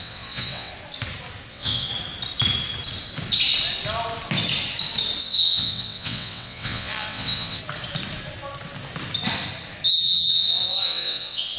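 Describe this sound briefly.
Basketball bouncing and sneakers squeaking on a hardwood gym floor, with players' and spectators' voices.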